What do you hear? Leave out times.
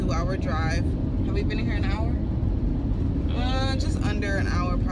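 Steady low road and engine noise inside the cabin of a moving car, with a woman talking over it for most of the stretch.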